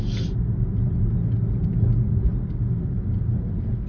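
Steady low road and engine rumble inside a car's cabin while it cruises on a freeway.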